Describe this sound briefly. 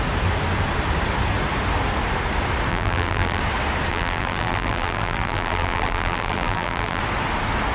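Steady low rumble of city traffic, an even background noise without distinct events.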